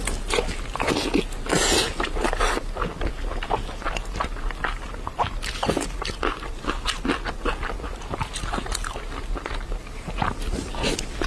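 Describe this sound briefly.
Close-up eating sounds of a person biting into and chewing glazed braised ribs: wet smacking and sucking mouth noises with irregular sharp clicks of teeth on meat and bone.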